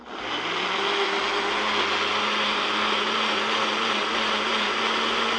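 Countertop blender motor switching on about a third of half a second in, spinning up and then running at a steady high speed, pureeing an avocado and cilantro salsa.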